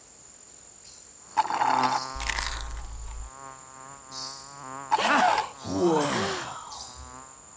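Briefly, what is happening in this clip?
Night insects chirping.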